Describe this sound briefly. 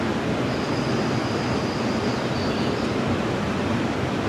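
River water running with a steady rushing hiss.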